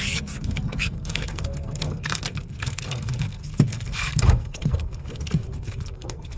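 Freshly caught fish flapping and tapping on a plastic boat deck: light, irregular pattering clicks over a steady low rumble.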